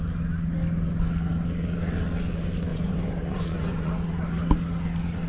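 Outdoor ambience: a steady low hum under short, high-pitched chirps that repeat roughly once a second, with a single sharp tap about three-quarters of the way through.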